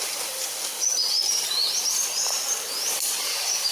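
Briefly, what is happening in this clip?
Forest ambience.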